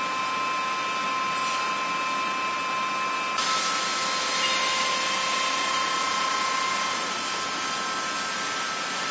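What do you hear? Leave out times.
Steady machine running in a shop.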